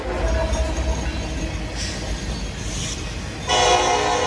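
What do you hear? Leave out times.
Union Pacific diesel locomotive's air horn sounding the grade-crossing signal as the train approaches: two long blasts, one short.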